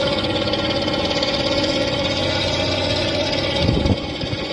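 Fiat 683 N truck's diesel engine running steadily as the truck drives off, with a short louder low burst about four seconds in, after which it is a little quieter.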